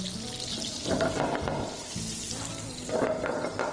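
Whole spices (bay leaf, cinnamon bark, cardamom and star anise) sizzling steadily in hot olive oil and butter in a frying pan. A few light clicks come about a second in and again near the end.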